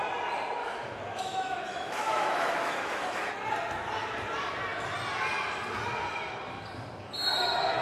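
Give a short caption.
Live game sound in a gym: a basketball dribbling on the hardwood court amid players' and spectators' voices.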